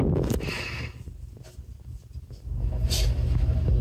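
Domestic cat purring while being stroked: a low steady rumble that grows louder from about three seconds in, after a short high-pitched sound and a brief rustle at the start.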